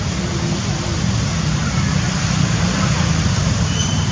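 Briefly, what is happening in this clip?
Steady low rumbling outdoor background noise with a faint hiss above it.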